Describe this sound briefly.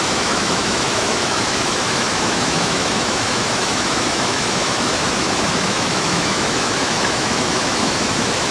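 Small waterfall spilling over rocks into a forest stream: a steady, even rush of falling water.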